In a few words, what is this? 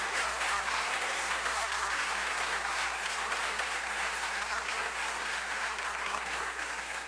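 applause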